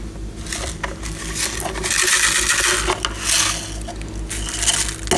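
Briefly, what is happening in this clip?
Small foam beads poured from a plastic container, pattering and rattling onto a bowl of glossy slime.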